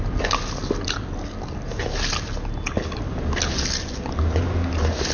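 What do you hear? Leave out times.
A person chewing a mouthful of rice and cooked greens close to the microphone. It comes as a steady stream of wet smacks, clicks and crunches.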